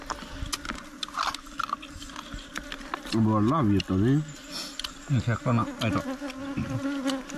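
A steady insect buzz, with short snatches of a man's voice about three and a half, five and a half and seven and a half seconds in.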